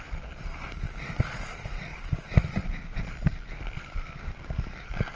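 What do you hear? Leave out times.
Ice skate blades gliding over thin black ice: a faint scraping hiss over a low rumble.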